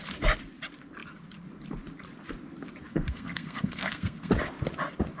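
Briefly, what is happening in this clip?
Small dog panting and sniffing as it noses through moss and forest litter, with scattered short rustles and steps.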